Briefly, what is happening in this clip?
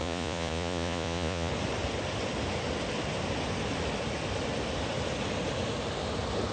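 River rapids: water rushing steadily through a shallow, rocky run of river.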